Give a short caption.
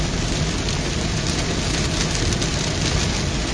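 Heavy rain hitting a car's roof and windshield, heard from inside the cabin, over steady tyre noise on the wet road.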